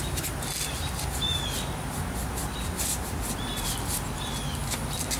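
A small animal chirping: short, slightly falling high chirps, about one a second, over soft scratchy paintbrush strokes on a wooden chair.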